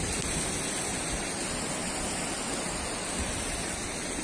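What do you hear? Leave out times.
Steady rushing hiss of the river flowing in the valley below, even and unbroken.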